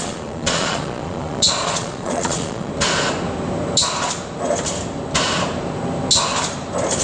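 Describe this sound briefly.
Robot-mounted pneumatic nailing tool driving nails into a wooden beam in quick succession.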